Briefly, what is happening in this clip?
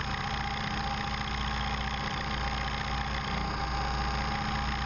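Align T-Rex 550E electric RC helicopter heard through its onboard camera in flight: a steady whine and buzz from the brushless motor, gears and rotors, holding a constant pitch.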